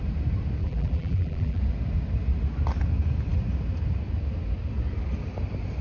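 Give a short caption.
Steady low outdoor rumble.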